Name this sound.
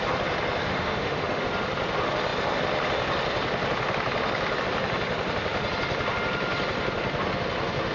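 helicopter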